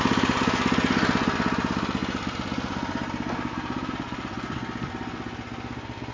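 Small gasoline engine of a Woodland Mills bandsaw mill running steadily at low speed. It grows fainter over the first few seconds, then holds level.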